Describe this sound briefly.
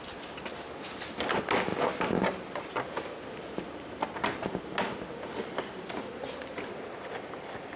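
A plastic engine splash shield being pushed into place and fastened under a Toyota Camry's front end. Scattered small clicks, scrapes and rustles of plastic.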